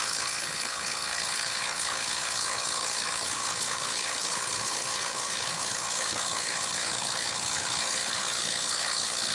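DeWalt 12V Xtreme brushless impact driver hammering steadily under load as it drives a 6-inch lag screw into wood, stopping abruptly near the end.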